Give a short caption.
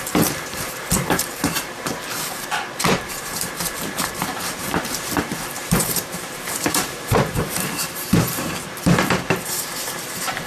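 Wooden rolling pin working stiff bagel dough on a stainless steel counter: irregular knocks and thumps of the pin and dough on the steel, some sharper than others. A faint steady tone hums underneath.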